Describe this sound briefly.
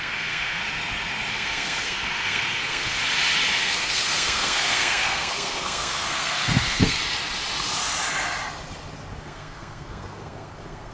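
CFM56 jet engines of a Qantas Boeing 737-800 running as it moves along the runway.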